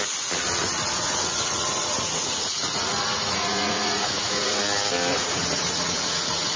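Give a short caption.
Handheld pulsed fiber laser cleaner stripping rust from metal: a steady, rapid crackle over a high hiss.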